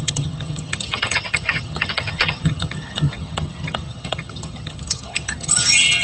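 Rapid keypress clicks as a phone number is typed in, a quick run of taps. Near the end a bright chime sounds suddenly, the loudest thing here, and fades out.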